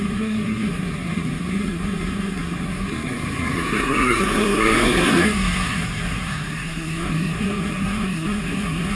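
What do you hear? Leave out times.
A sport motorcycle's engine is heard from the rider's position, with wind rushing over the microphone.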